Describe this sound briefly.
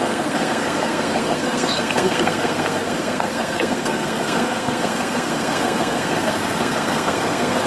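Vehicle engines idling steadily, with a few brief, faint high chirps here and there.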